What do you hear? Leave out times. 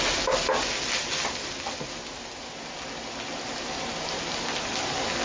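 Fried rice sizzling in a nonstick frying pan.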